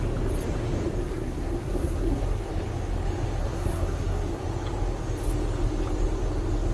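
Car driving slowly along a road, a steady low engine and tyre rumble.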